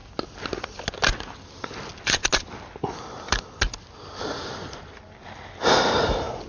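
Kahr CW9 9mm pistol being handled for loading: a series of sharp metallic clicks, the loudest a close group of three about halfway, as a magazine is seated and the slide worked. A short breathy rush of noise follows near the end.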